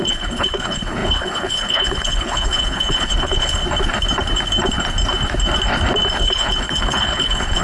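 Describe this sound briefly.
A dog running on a dirt trail, heard through an action camera strapped to its back: its harness and the camera mount rattle rhythmically with every stride, with a steady high tone underneath.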